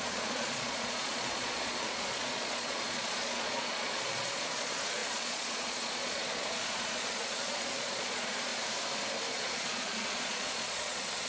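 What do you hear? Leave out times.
Upright vacuum cleaner running steadily on a rug, a constant rushing noise with a thin high whine over it.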